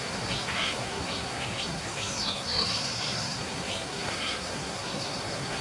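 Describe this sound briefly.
Gould's wild turkeys gobbling, short rattling gobbles coming again and again through the stretch.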